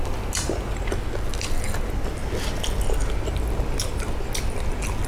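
A person chewing food close to the microphone: irregular wet mouth clicks and small crunches, several a second.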